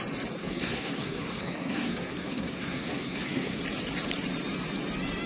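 Steady rush of water from a hose spraying onto a heap of freshly caught shrimp and leaf litter.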